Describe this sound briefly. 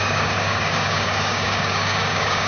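A Piper Meridian's PT6A turboprop engine starting up. A whine rises steadily as the turbine spools up and keeps climbing as the propeller comes up to speed, over a steady low drone.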